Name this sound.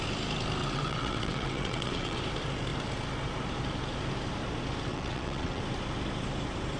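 backup alarm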